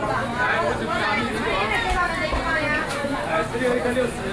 Ln., Sec., Wenhua Rd., Banqiao Dist., New Taipei City - Traditional markets
Banqiao District, New Taipei City, Taiwan, 3 November 2012, 09:30